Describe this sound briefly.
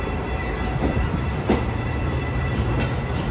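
Metra commuter train of stainless-steel bi-level cars rolling along a station platform, with a steady low diesel drone.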